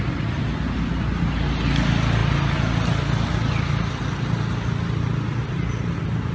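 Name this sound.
vehicle engine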